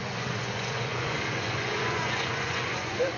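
A field of sport mod dirt-track race cars running their engines together as they circle the track, a steady blended engine noise. An announcer's voice comes in near the end.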